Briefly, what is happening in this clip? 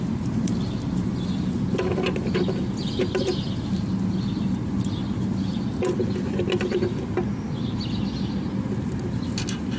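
Small, sharp clicks and taps of hard plastic doll limbs and a plastic toy tricycle being handled and set on a wooden table, a few of them in quick pairs, over a low steady hum with faint high chirps in the background.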